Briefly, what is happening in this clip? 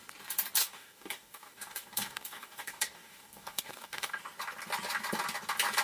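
Irregular small clicks, taps and scrapes of hand work on a wall light fixture: the wires being pushed into the electrical box and the fixture's mounting screws being driven in.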